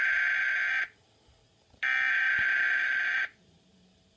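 Emergency Alert System SAME header: a series of data-tone bursts, each about a second and a half long with about a second of silence between them, marking the start of a tornado warning alert.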